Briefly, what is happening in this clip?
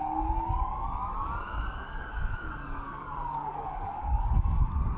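Emergency vehicle siren wailing.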